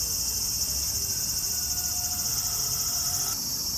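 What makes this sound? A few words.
insect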